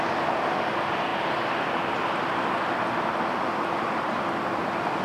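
Steady road traffic on a city avenue: the tyre and engine noise of cars driving by, with a faint steady hum that fades about two-thirds of the way through. A few short sharp sounds come near the end.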